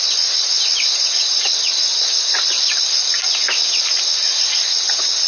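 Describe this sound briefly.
Insects trilling steadily in dense, high-pitched pulsing chorus.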